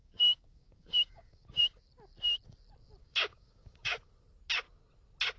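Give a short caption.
Grey francolin (teetar) calling.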